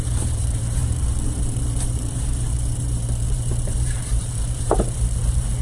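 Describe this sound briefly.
A steady low electrical hum under faint tabletop handling sounds: small wooden craft pieces and a glue bottle moved on a paper-covered counter.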